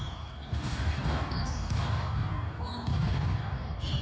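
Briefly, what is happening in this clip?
Pickup basketball game on a hardwood gym floor: a basketball bouncing and players moving in a large echoing hall.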